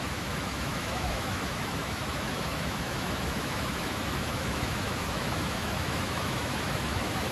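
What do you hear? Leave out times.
Fast-flowing river water rushing in a steady, even roar of noise.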